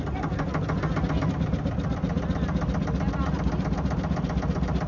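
Boat engine running steadily, a low fast-pulsing drone.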